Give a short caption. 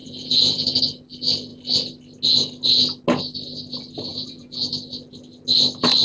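Computer mouse clicking, short soft clicks at an irregular pace, many in press-and-release pairs, as pen-tool anchor points are placed, over a faint steady hum.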